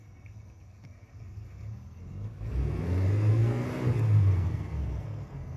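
Nissan Patrol Y61 engine running under load in wet sand, revved hard about two seconds in: the pitch climbs and then falls over about two seconds, with a broad hiss over it, before the engine settles back to a lower, steadier note.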